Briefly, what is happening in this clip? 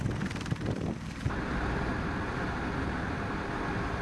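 MV-22B Osprey tiltrotor aircraft landing and running on the ground: a loud, steady rotor and engine noise with rotor-wash wind buffeting the microphone.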